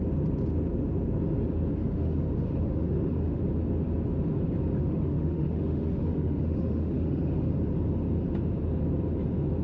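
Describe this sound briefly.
Steady low cabin drone inside an Airbus A320neo climbing to cruise: airflow over the fuselage and the CFM LEAP-1A turbofan engines, with a faint steady tone above the rumble.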